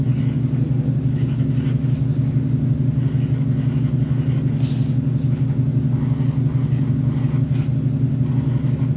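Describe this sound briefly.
A steady low hum throughout, with faint scratching of a pencil drawing small curls on paper.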